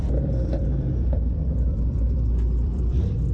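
Car engine idling with a deep, steady rumble, then a short rev rising in pitch about three seconds in.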